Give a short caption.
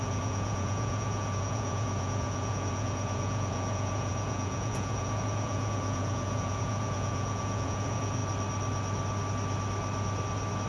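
Wirtgen 240i soil stabilizer's diesel engine running steadily, with a steady high whine over its hum.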